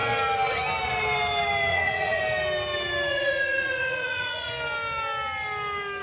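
Emergency vehicle siren holding one long wail that slowly falls in pitch, with two short rising whoops over it, above the low running of police motorcycle engines. It fades slightly near the end.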